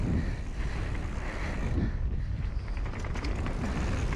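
Mountain bike rolling down a dirt forest trail: a steady low rumble of wind buffeting the camera microphone along with tyre noise, and a few light rattles from the bike about three seconds in.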